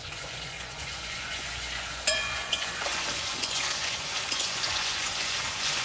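Onions, slit green chillies and garlic sizzling in hot oil in a metal kadai while a steel spatula stirs them. The spatula clanks against the pan several times, the first clank, about two seconds in, ringing briefly.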